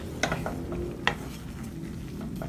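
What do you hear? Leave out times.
Wooden spatula stirring shredded young coconut through thick caramelized muscovado sugar in a metal pan over the heat, the mixture sizzling steadily.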